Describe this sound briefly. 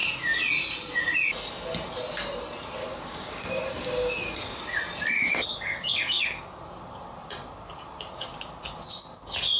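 Small birds chirping and singing in the background: scattered short calls, a quick series of falling notes and a brief dense trill.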